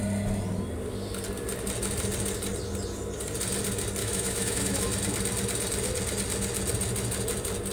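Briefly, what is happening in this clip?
Electric sewing machine running continuously as it stitches a collar seam, its sound shifting as the speed changes.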